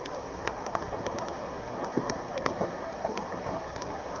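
Light rain pattering, heard as scattered sharp taps over a steady hiss.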